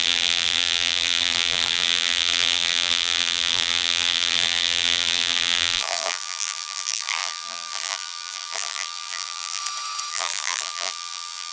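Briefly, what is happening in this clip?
Strips of deer heart sizzling steadily in butter in a hot frying pan.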